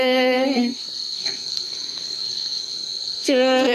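A steady, high-pitched insect trill, typical of a cricket, runs unbroken through a pause in a slow Karen chanted poem. A long held sung note ends just under a second in, and the chanting comes back in near the end.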